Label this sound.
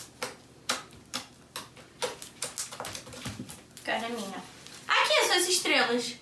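slime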